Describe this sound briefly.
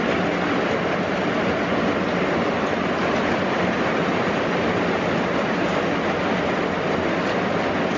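Heavy rain falling steadily on a bus shelter and the flooded street around it, heard from inside the shelter as a dense, even hiss.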